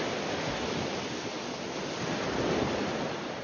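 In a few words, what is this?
wind noise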